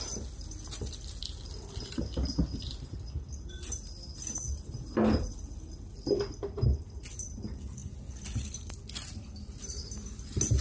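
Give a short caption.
Crinkly foil streamers of a cat wand toy rustling as it is waved and batted, with kittens' paws scampering and landing on a tile floor.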